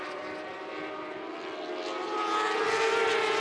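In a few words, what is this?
motorcycle engine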